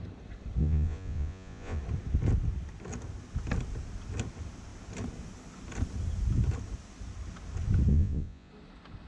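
Scattered clicks and knocks of hands and a tool working at a car battery's terminals and charger leads, with irregular low rumbles from handling or wind on the microphone.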